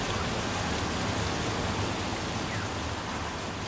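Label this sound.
rain ambience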